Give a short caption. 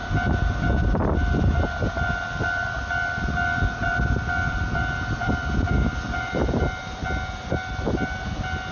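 A Keikyu electric train passing close by over the level crossing.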